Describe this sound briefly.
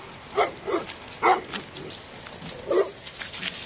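Saint Bernard barking aggressively: about five loud, separate barks, irregularly spaced, with a longer gap before the last one.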